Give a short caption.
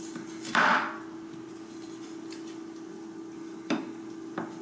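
Cleaver chopping through a clump of frozen leftover rice on a wooden cutting board.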